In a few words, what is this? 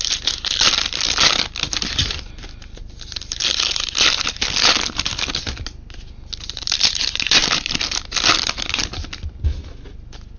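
card pack wrapper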